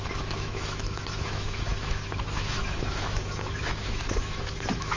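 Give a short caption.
Circular knitting needles clicking softly and irregularly as stitches are worked in fluffy yarn, close to the microphone, over a steady low electrical hum.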